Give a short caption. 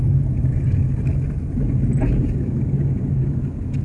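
Low, steady rumble of a car's engine and road noise heard from inside the cabin while driving.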